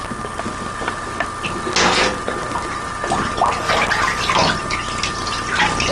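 Small splashes and drips of shallow bathwater as a baby is washed in a tub, with one sharper splash about two seconds in.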